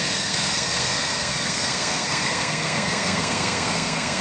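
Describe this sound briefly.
Eurocopter EC135 P2 helicopter running steadily: the whine of its twin Pratt & Whitney Canada PW206B2 turboshaft engines over the rotor noise.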